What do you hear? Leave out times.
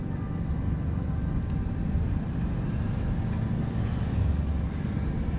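Road traffic: a steady low rumble of vehicles.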